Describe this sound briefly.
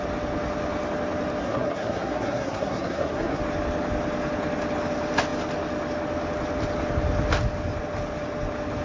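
Bulldozer diesel engine running steadily at half throttle, with a few short sharp rustles as the foil fire shelter is unfolded and shaken out.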